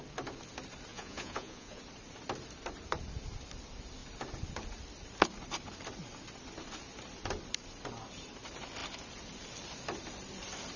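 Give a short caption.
Light rain falling, with scattered, irregular drops tapping on a surface, over a steady faint high-pitched hiss.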